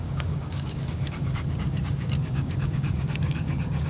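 Greater Swiss Mountain Dog panting steadily, with a few faint clicks as the cart's traces are snapped onto its harness.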